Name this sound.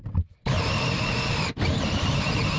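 hole saw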